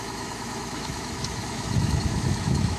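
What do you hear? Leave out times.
Sonalika DI 42 tractor's diesel engine running steadily while it powers a backhoe attachment digging soil.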